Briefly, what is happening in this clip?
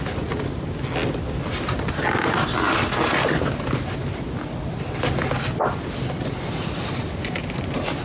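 Paper pages of a thick glossy photo magazine being turned by hand, giving a few soft rustling swishes.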